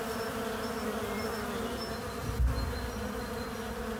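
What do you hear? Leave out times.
Honeybees and a violet carpenter bee buzzing steadily as they forage among blossoms, an even insect hum.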